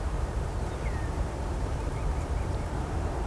at the river Warta. Noise of the city and gun shots from military practice area a few kilometers away (roland r-07)
Śrem, Poland, September 2018